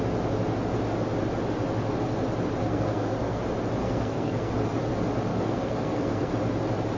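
Steady room tone: an even hiss with a constant low hum underneath, from ventilation or equipment noise.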